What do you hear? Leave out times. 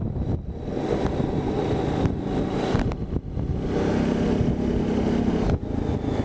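A quad ATV's engine running while riding along a gravel trail, its note rising and falling with the throttle.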